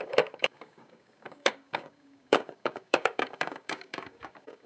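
Plastic Littlest Pet Shop toy figure tapped along a hard dollhouse floor as footsteps: a run of quick, irregular clicks.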